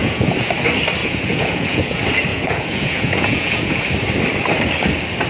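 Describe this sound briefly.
A steady hiss with scattered light taps and rubbing as hands handle and turn a handmade leather and board eyewear case.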